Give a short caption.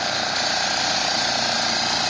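Walk-behind power reaper running as it cuts standing crop: its small engine's steady drone with the rapid clatter of the reciprocating cutter bar.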